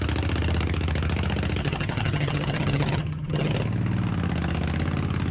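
Honda VTX 1300 cruiser's big V-twin running loud as the bike is ridden into the workshop. The engine note drops briefly about three seconds in, then picks up again.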